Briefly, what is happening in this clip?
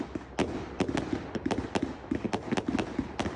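Fireworks display.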